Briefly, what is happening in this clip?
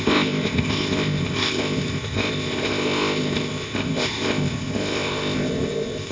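Dirt bike engines revving up and down in repeated blips as the bikes ride slowly in a group.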